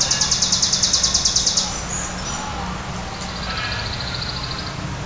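A bird trilling outdoors: a rapid, high trill lasting about two seconds, then a second, slightly lower and shorter trill about a second and a half later, over a steady low background rumble.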